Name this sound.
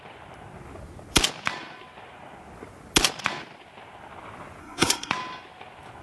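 rifle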